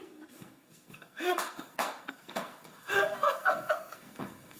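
A man laughing hard in quick ha-ha pulses, starting about one and a half seconds in and loudest near the middle, with a sharp click about two seconds in.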